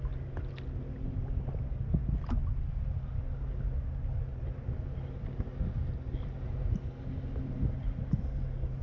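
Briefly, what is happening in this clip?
Small boat drifting on choppy water: a steady low rumble and hum with scattered light knocks and slaps of water against the hull.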